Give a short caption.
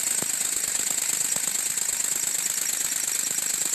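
Working model American LaFrance fire engine running at speed while pumping water: a fast, even mechanical chatter over a steady loud hiss.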